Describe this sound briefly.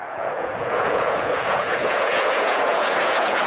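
F-15C Eagle fighter jet, with twin Pratt & Whitney F100 turbofans, flying past at low level. Its engine whine grows louder as it approaches.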